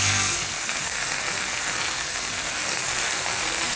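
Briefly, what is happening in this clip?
Heavy rain on a wet road with motor vehicles driving past.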